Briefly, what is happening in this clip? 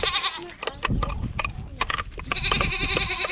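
Livestock bleating: three quavering calls.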